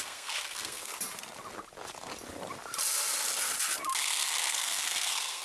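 Crunching and rustling with scattered sharp crackles: grain scooped from a plastic bucket and footsteps crunching in snow. It turns to a denser, steadier hiss about halfway through.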